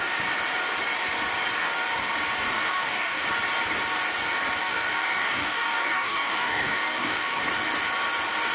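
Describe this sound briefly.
Electric motors of a robot's ball singulator spinning its roller wheels, a steady whine with a hiss over it.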